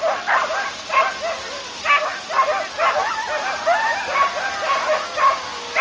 Sled dogs along the Dranse River 1945 Liddes, Suisse - Sled dogs ready to go
Recording near a little river over the bridge. Approx 10 dogs ready to tow a sleg. Its cold and the snow is on the pine and the flor. We can hear the small river.
Recording with zoom H1n and proced.